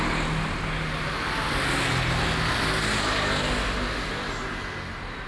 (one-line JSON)
{"title": "鐵砧山中山路站, Taichung City - next to the Bus station", "date": "2017-10-09 21:30:00", "description": "Bus station next to the home, Being barbecued, Traffic sound, Binaural recordings, Sony PCM D100+ Soundman OKM II", "latitude": "24.36", "longitude": "120.64", "altitude": "57", "timezone": "Asia/Taipei"}